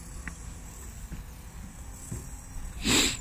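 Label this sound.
model boat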